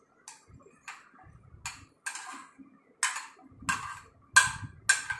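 A metal spoon scraping chopped vegetables off a plate into a glass bowl: about ten short scrapes and clinks, roughly two a second, louder in the second half.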